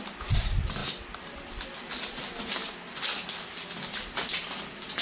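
Bubble-wrap packaging crinkling and rustling in irregular bursts as it is handled and cut open with a box cutter, with a dull bump about half a second in.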